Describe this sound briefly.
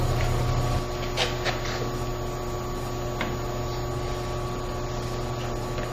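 Steady low electrical hum with a few faint clicks.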